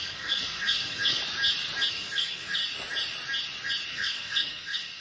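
Loud rhythmic call of a forest animal, a pulsing buzz at about three pulses a second, that cuts off suddenly at the very end.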